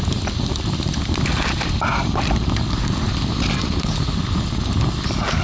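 Food deep-frying in a pan of oil over a wood campfire: scattered crackles and pops over a steady low rumble.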